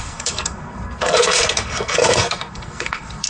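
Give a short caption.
Metal hand tools and small metal parts clinking and clattering as they are handled, in irregular light clicks and knocks.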